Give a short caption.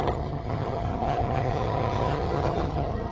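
Heavy construction machinery working close by: a diesel engine's low rumble with a steady whine over it and irregular metallic knocks and clanks.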